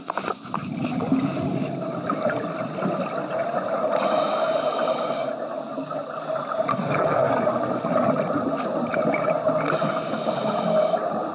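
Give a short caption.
Scuba diver breathing on a regulator, heard underwater.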